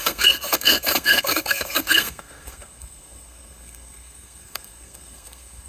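Bow drill at full speed: the cedar spindle grinding and squeaking in the hearth board's notch with each bow stroke, about four to five strokes a second. This is the final hard push that ignites the packed dust into a coal. It stops about two seconds in.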